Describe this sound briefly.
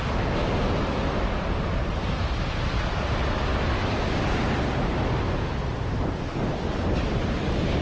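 Ocean waves breaking and washing up the sand at the shoreline.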